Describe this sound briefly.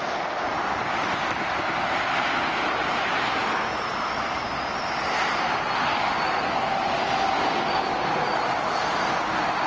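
Motorway traffic passing below.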